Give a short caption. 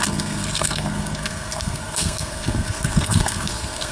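Hands sloshing and splashing in shallow muddy water while groping for fish.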